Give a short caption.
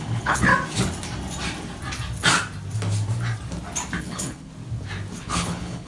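A small terrier-type dog play-fighting with a cat on a bed: soft scuffles and thumps of paws and bodies on the bedding.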